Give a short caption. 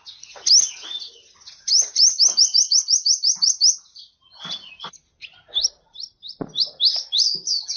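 Sunbird singing: a long run of rapid, high-pitched chirps and fast twittering trills, note after note.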